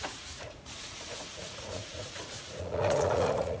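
Paintbrush scrubbing and blending chalk paint on a wooden dresser, a soft rubbing of bristles against the wood, louder near the end.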